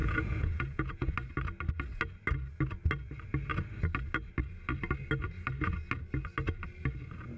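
Aluminum boat's hull slapping over small waves at speed, a quick irregular run of sharp knocks, over the low rumble of the outboard motor.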